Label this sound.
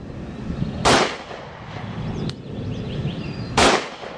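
pistol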